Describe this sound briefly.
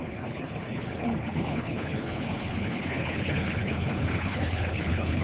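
Taiwan Railways diesel locomotive hauling a freight train, approaching and passing close by.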